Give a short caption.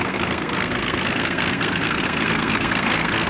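Messerschmitt Bf 109 fighter's piston engine running at taxi power, a steady drone that grows gradually louder as the aircraft comes closer.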